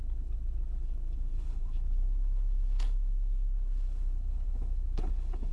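Low engine and road rumble heard inside a Volkswagen van's cabin as it drives slowly, swelling about two seconds in, with a single sharp click near the middle.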